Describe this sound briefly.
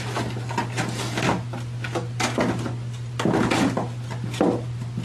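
Irregular light taps and knocks of a cat batting at a dangling mouse toy in and against a cardboard cat house.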